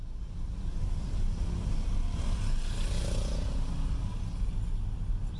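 A car heard from inside while it drives along a street: a steady low engine and road rumble, with a rushing noise that swells about two and a half to three and a half seconds in.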